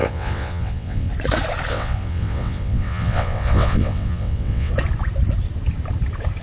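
Steady low wind rumble on the microphone, with faint scattered splashes and ticks from a hooked silver carp being played at the surface.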